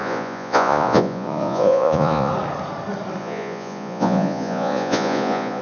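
Sharp, echoing knocks of a hard cricket ball being struck by the bat and hitting hard surfaces in a large hall, two close together about half a second in and two more in the second half, with voices talking in the background.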